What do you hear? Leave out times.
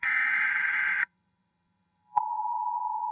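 Emergency Alert System tones.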